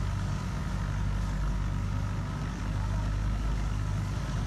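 640 tractor's diesel engine running steadily, driving a thresher as harvested chickpea plants are fed in.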